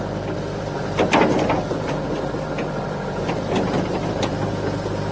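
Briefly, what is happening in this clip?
Excavator diesel engine running steadily, with scattered knocks and clanks over it.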